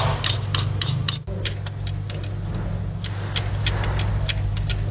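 Scattered light metallic clicks and taps from gloved hands handling tools, bolts and the timing-chain parts of an engine under repair, over a steady low hum.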